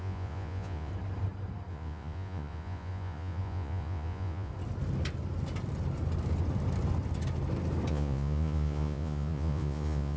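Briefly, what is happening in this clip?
Camper van driving on a rough gravel road, heard from inside the cabin: a steady low engine and tyre drone with scattered knocks and rattles from the road surface.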